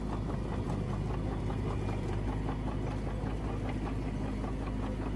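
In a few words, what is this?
diesel engine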